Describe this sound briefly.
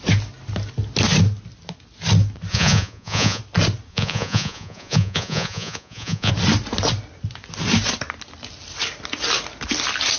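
Slime being squeezed and stretched by hand, giving irregular crackling, popping clicks.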